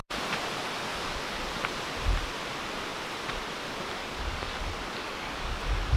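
Steady rushing of a mountain stream running beside the trail, with a few low gusts of wind on the microphone.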